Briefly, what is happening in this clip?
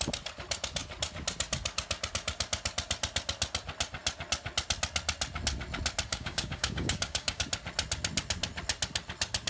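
Lister engine on a home-built motorbike running with a fast, even beat of firing strokes.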